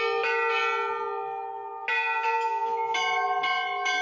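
Hanging temple bells struck one after another, each strike ringing on under the next. After two strikes and a short lull, a quicker run of strikes begins about two seconds in, about two a second.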